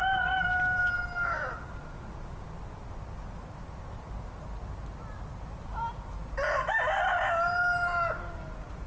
Les coqs se répondent dans les poulaillers du coin. Au pieds de la colline de Tresserve.
France métropolitaine, France, 27 August 2022